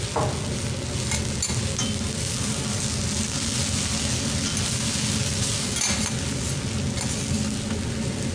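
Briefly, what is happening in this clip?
Slices of onion, eggplant and zucchini sizzling on a hot steel teppanyaki griddle, a steady hiss, with a few sharp clicks and scrapes of metal spatulas on the steel.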